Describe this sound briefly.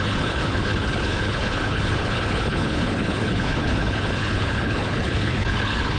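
Heavy diesel farm machinery running steadily at working speed: a constant low engine hum under a steady high whine.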